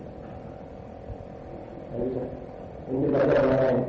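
A pause in a man's lecture filled with a steady low hum and background noise from the recording; his voice comes back briefly about two seconds in and continues loudly near the end.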